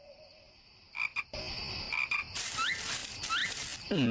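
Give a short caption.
Short croaking animal calls.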